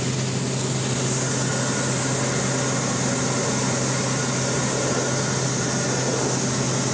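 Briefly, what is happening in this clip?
Five-fan gravity separator running: its fans blowing air up through the seed deck make a steady loud drone, a constant hum with a strong high hiss on top.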